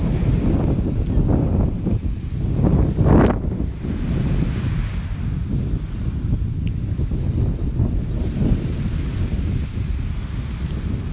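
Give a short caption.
Wind buffeting a phone's microphone in a loud, uneven rumble.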